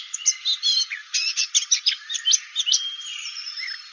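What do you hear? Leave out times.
Several birds chirping and singing in quick, overlapping calls and whistles.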